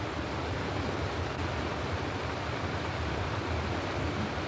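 Steady, even rushing of a brown river in flood, swollen by days of rain.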